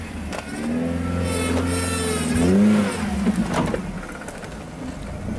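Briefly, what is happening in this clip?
Lifted Suzuki Jimny off-roader's engine revving hard under load in about four surges, its pitch climbing and falling each time.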